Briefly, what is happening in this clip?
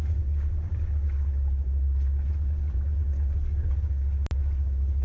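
Steady low rumble of an off-road vehicle crawling up a rough, rocky mountain track.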